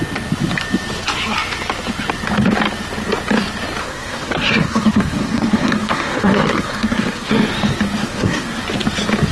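Wrestlers scuffling and thumping on a tarp-covered wooden platform: scattered knocks and rustles, with a few heavier thuds about a third and halfway through.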